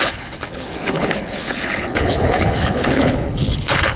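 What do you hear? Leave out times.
Skateboard wheels rolling on concrete, broken by several sharp wooden clacks as the board's tail is popped and the board lands on attempted ollies.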